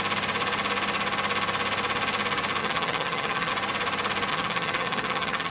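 Super 8 film projector running: a fast, even mechanical clatter over a steady low hum, which cuts off suddenly near the end.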